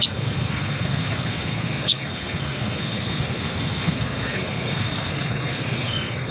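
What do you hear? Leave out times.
Steady high-pitched chorus of insects such as crickets, one even shrill tone, over a low background rumble.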